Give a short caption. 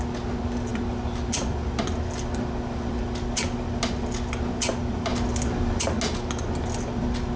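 Steel S-rake lock pick being zipped out of a small brass padlock again and again, giving sharp, irregular metal clicks as it flicks across the pin stack, over a steady low hum.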